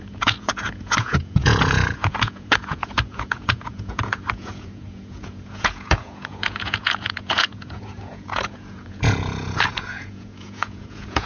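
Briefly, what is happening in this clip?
Small plastic beads clicking and rattling in a cardboard box as toy horse figures are pushed in among them, with scattered sharp taps and two longer scrapes.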